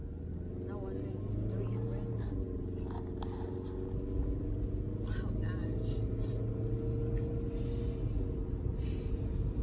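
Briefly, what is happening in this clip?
Car engine and tyre rumble heard from inside the cabin while driving.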